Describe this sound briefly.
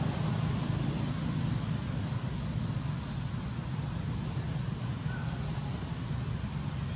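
Steady outdoor background noise.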